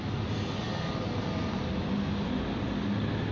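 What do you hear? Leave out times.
Steady low rumble and hiss of a motor vehicle engine running, with a faint even hum under it.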